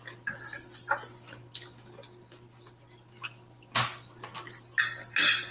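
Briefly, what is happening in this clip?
Close-up eating sounds: irregular wet chewing and lip smacks from someone eating chicken and rice, with a few sharp clinks of a metal fork against a glass plate.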